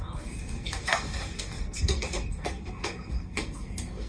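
A camera shutter clicking, a dozen or so faint, sharp clicks at an uneven pace of two or three a second, as photos are taken during a photoshoot.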